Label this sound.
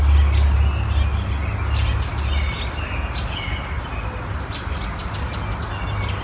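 bird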